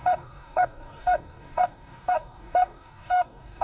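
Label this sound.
metal detector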